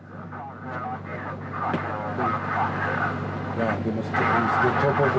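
Indistinct voices talking over a steady low hum, growing louder from about half a second in.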